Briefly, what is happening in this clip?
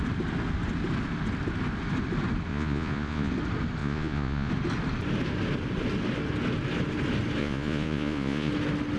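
Farm tractors' diesel engines running steadily, with the mechanical clatter of haymaking machinery.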